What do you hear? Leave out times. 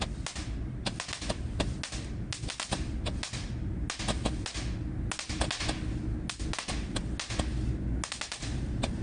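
Roman candles firing.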